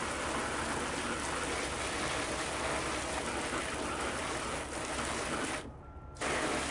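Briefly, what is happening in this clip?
Garden hose with a pistol-grip spray nozzle squeezed on and off, water spraying onto freshly dug potatoes in a plastic tub. It comes as a hiss in several bursts.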